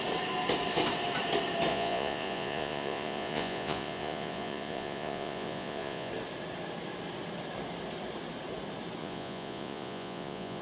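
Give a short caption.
JR West 227 series two-car electric train rolling in and slowing nearly to a stop, its wheels clattering over rail joints and points.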